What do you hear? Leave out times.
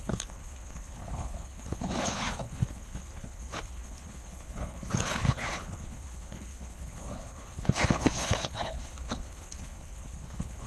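Pen drawing straight lines along a clear plastic ruler on paper.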